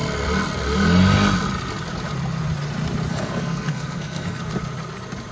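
Small boat's outboard motor running steadily, picking up revs and at its loudest about a second in.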